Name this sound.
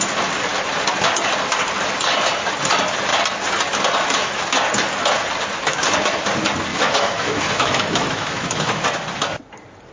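rain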